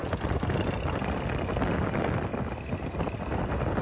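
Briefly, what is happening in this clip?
Wind rushing over the microphone above the engine of an abra water taxi under way.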